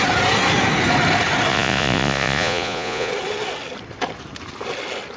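Electric dirt bike's motor whining under power over a loud rushing noise, then easing off about two and a half seconds in as the whine falls and the level drops. A single sharp click about a second and a half later.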